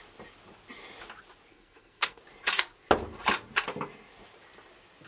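Sharp clicks and knocks from a hunting rifle being worked in a small wooden box stand: a cluster of them between about two and four seconds in, the loudest and deepest near the middle.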